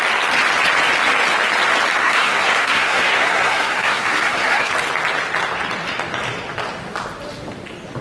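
Audience applauding, a dense patter of many hands clapping that slowly thins and dies away over the last few seconds.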